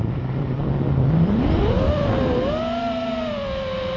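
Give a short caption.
FPV quadcopter's brushless motors and propellers whining, the pitch rising and falling with the throttle.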